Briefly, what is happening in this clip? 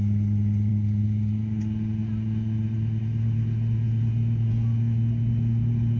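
Steady low drone inside an Airbus A350-900 cabin on the ground, a hum carrying a couple of steady low tones.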